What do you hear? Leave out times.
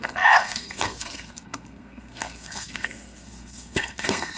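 Trading cards and clear plastic card sleeves being handled.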